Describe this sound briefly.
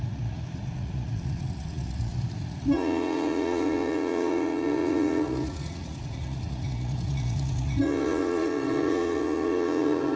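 Arcade & Attica Railroad diesel locomotives approaching, their engine rumble growing steadily louder.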